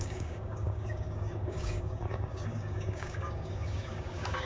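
Soy sauce pouring in a thin stream into a pot of simmering soup, with small splashes and bubbling over a low steady hum.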